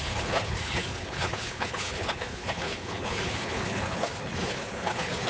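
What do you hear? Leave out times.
Freight cars of a sand train rolling past close by: open hoppers, covered hoppers and a tank car. Their steel wheels click over the rail joints in a steady clickety-clack over a continuous rumble.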